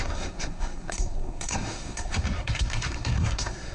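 Computer keyboard being typed on, a quick, irregular run of keystrokes.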